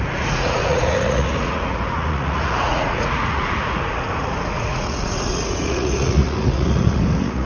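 Steady rumble of road traffic, growing a little louder about half a second in and again near the end.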